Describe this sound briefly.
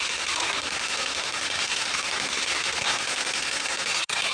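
Hydraulic breaker on a backhoe pounding concrete in rapid blows over the running engine.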